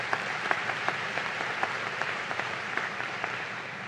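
Audience applauding, a dense patter of many hands clapping that dies down near the end.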